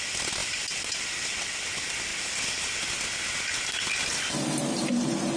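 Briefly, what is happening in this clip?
Sodium metal reacting slowly in anhydrous ethanol, giving faint sporadic ticks and crackles as hydrogen bubbles form and pop.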